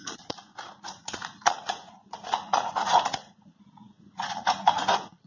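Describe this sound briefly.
Scissors cutting around a thin aluminium drink can: quick runs of crisp snips and crackles of the metal, broken by a couple of short pauses.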